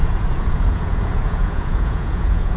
Voetgangersbrug Trekvlietplein Bontekoekade, Trekvlietplein, Den Haag, Netherlands - Trekvlietplein canal footbridge, Den Haag
Trekvlietplein canal footbridge, Den Haag